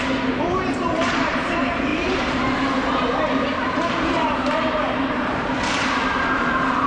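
Ice hockey game in an echoing rink: voices calling out over a steady hum, with sharp cracks of sticks and puck, a quick few about half a second in and another about five and a half seconds in.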